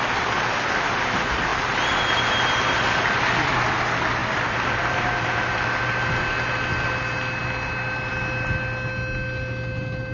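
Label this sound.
audience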